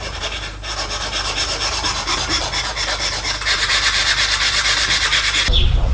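Edges of CNC-cut wooden letters being hand-sanded, with a rapid back-and-forth rubbing hiss that gets louder about three and a half seconds in and stops abruptly near the end.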